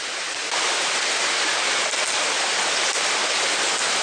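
Steady rushing outdoor background noise that steps up a little just under a second in, with a few faint ticks over it.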